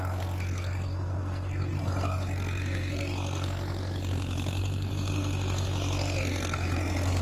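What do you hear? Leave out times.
Diesel farm tractor engine running steadily.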